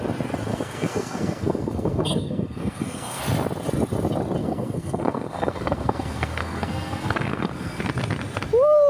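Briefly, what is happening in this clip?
Wind rushing over the microphone of a moving motorcycle, mixed with its engine and tyre noise at cruising speed.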